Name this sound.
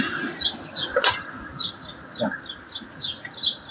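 axle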